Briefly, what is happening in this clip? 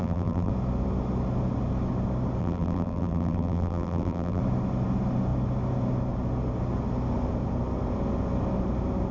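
Cessna 172SP's four-cylinder Lycoming engine and propeller running steadily in flight, a constant loud drone heard inside the cockpit.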